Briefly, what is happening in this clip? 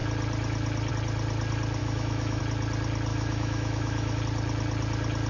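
Kubota tractor's diesel engine running steadily at idle, an even, unchanging hum.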